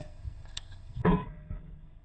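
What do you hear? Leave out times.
A bolt-action CZ457 rifle in .17 HMR, heard through its scope-mounted recorder.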